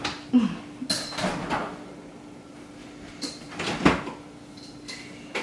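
Kitchen handling sounds: a refrigerator door being opened, with several short knocks and clinks of bottles and glasses, the loudest about four seconds in.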